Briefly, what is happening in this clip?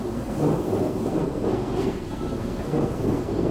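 A train passing.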